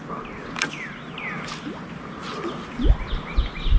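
Birds calling: a few quick falling chirps, then a fast run of short repeated notes near the end. There is a single sharp click about a second in, and low rumbling thumps in the last second.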